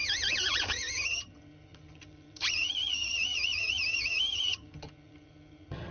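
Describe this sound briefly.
Die grinder with a sanding drum smoothing the inside of a forged hammer head's eye hole.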